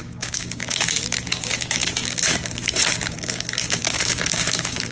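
Clear plastic wrapper of a Panini Contenders retail trading-card pack crinkling as the pack is torn open by hand: a dense run of sharp crackles that starts about half a second in and is loudest around the middle.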